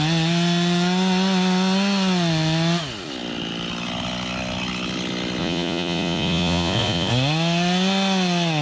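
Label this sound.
chainsaw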